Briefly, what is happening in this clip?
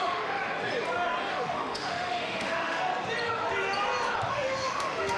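Crowd chatter from many voices echoing in a large gymnasium, with a basketball being dribbled on the hardwood floor and scattered sharp ticks and squeaks of play.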